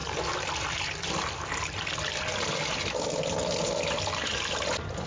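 Kitchen tap running into a stainless steel bowl in a steel sink as chillies, shallots and garlic are rinsed by hand. The water grows louder about halfway through and cuts off near the end.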